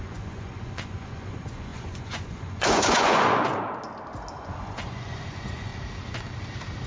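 9mm Glock 19 pistol fired about three seconds in: a sharp, very loud report whose echo rings on for about a second in the indoor range. Fainter sharp cracks come now and then over a steady low hum.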